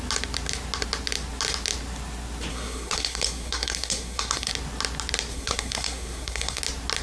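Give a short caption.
Fingers tapping and scratching on a small hand-held object held right against the microphone: a dense, irregular run of crisp clicks and scratches.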